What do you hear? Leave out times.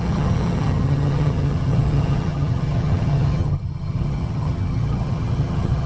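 Classic car's engine running steadily at highway cruise, heard from inside the car over a constant wind and road noise.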